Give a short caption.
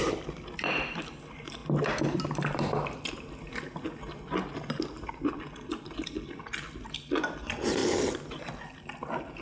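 Several people eating at a table: wet chewing and slurping in irregular bursts, with chopsticks and spoons now and then clicking against ceramic bowls and plates.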